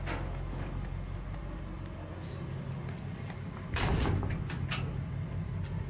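A vehicle engine idling steadily, with one loud door bang about three and a half seconds in and a few light clicks near the end.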